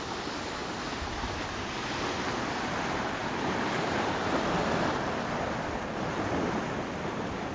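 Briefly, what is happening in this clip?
Floodwater rushing through a swollen creek running about nine feet deep.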